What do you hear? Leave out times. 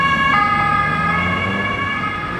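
Two-tone horns (Martinshorn) of German fire engines on an emergency run. Several horns sound at once, each switching back and forth between its two pitches, out of step with each other.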